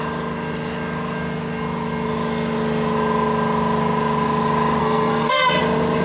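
Victorian Railways diesel-electric rail motor 58RM approaching, its GM 6-71 diesel engine running with a steady drone that grows louder as it nears. A short, loud pitched blast sounds near the end.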